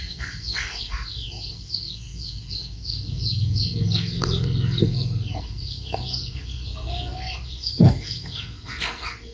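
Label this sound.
bird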